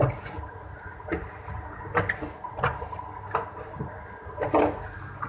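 Scattered knocks, clicks and rubbing against the plastic lining of a refrigerator while its inside is wiped clean, over a faint steady hum. The loudest knock comes about four and a half seconds in.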